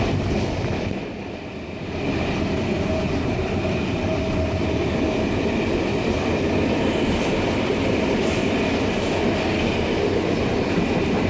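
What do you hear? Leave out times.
Sydney Trains electric suburban train running at speed, heard from inside the carriage.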